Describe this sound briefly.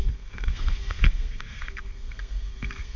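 Wind rumbling on a GoPro's microphone while snowboarding through powder, with the board's hiss in the snow and scattered clicks and knocks from the board and gear.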